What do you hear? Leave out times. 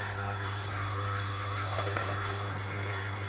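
Steady machinery hum of a factory assembly line.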